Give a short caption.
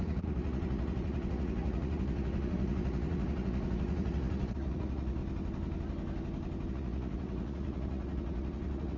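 An engine running steadily with a fast, even beat.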